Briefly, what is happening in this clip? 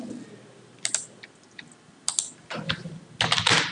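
Computer keyboard being typed on: scattered keystrokes in small clusters, a few keys at a time, with short pauses between.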